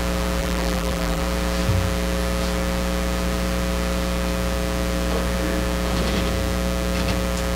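Steady electrical mains hum: a low, unchanging buzz with a stack of even overtones, heard under the hush of a quiet room. A few faint clicks come near the end.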